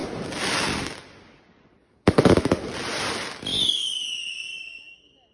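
Retribution firework barrage firing: a bang whose stars crackle and fade over about a second, then after a short pause another bang with dense crackling, followed by a whistling shot whose whistle falls slightly in pitch before cutting out.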